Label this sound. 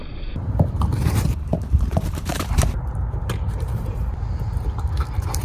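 dog footsteps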